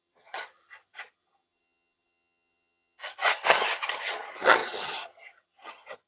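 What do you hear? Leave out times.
Foam model jet fuselage being handled and lifted out of its polystyrene packaging tray: a few short scrapes and knocks.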